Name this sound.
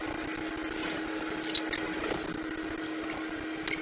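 drawing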